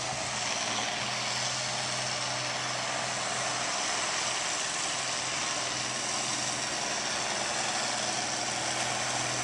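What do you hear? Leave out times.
International Harvester pulling tractor's engine running hard and steady under load while it drags a weight-transfer sled down the pulling track.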